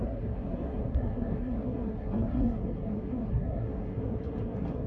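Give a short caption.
Diesel railcar running on jointed single track and slowing as it pulls into a station.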